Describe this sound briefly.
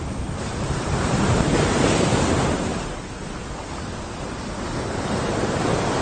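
Sea waves breaking against rocks.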